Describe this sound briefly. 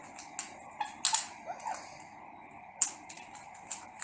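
Parrots' beaks pecking at seeds in a small plastic feeding tray: scattered sharp clicks and taps at irregular intervals.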